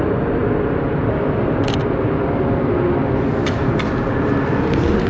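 Steady rumble of city street traffic, with a few short sharp clicks about two seconds and four seconds in.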